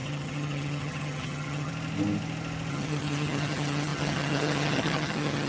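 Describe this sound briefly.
A couple of sharp knocks.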